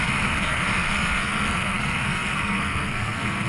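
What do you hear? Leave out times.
Wind rushing over the microphone of a camera on a moving motorcycle, with the motorcycle engine's low hum underneath, swelling and easing with road speed.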